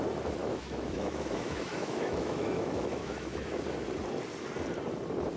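Strong wind buffeting the camera microphone over choppy sea water, a loud steady rushing noise that cuts off abruptly at the end.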